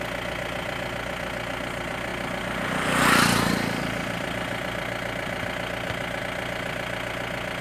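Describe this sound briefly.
Vehicle engine idling steadily.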